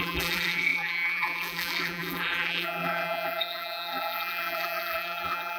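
Spectators and players shouting, then about three seconds in the scoreboard buzzer sounds one steady horn tone that holds to the end, signalling that the game clock has run out on the third quarter.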